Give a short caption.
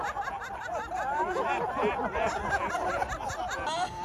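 A group of women laughing together, many voices overlapping in continuous chuckles and giggles, as a deliberate group laughter exercise.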